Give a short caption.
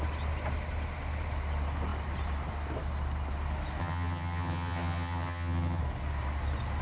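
Heavy diesel earthmoving machinery running steadily with a deep, continuous engine drone.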